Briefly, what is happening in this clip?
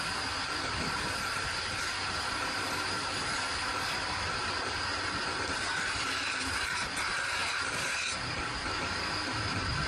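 Belt-driven wood lathe running steadily with a constant whine, spinning a turned wooden plate while a hand is held against its rim.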